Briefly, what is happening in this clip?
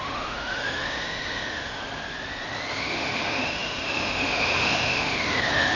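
Wind howling: a whistling tone that slowly rises and falls over a hiss.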